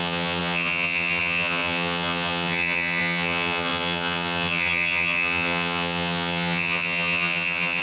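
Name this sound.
chirps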